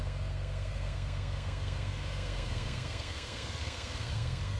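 Small dump truck's engine running steadily while its bed is tipped up, with gravel sliding out onto the road.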